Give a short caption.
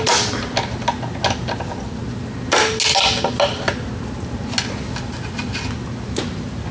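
Sharp metallic clicks and taps of pliers working loose small steel parts on a Mud Buddy Sport V transmission.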